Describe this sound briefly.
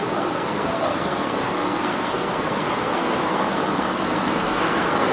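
Coach bus diesel engines running as the buses manoeuvre, over a steady hiss of rain.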